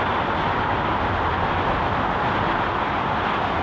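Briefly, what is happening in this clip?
A steady, even rush of jet aircraft engine noise with no rise or fall in level.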